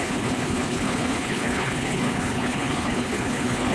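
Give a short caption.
Hot air rework station blowing steadily onto a controller IC on a circuit board, heating the solder to lift the chip off.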